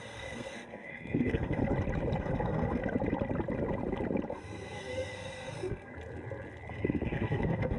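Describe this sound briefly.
A scuba diver's regulator breathing, heard underwater. Short hissing inhalations alternate with longer bubbling exhalations, about five breath cycles.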